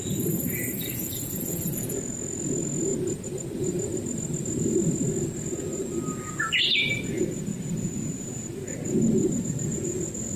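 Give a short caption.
Wetland ambience.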